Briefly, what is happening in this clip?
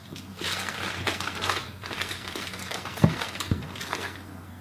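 Squeegee being worked over wet Xpel Stealth paint protection film on a car's body panel: crinkling, scraping strokes.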